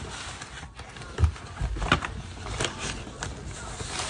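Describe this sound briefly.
Paper banknotes rustling and crinkling as they are handled, with short irregular crackles.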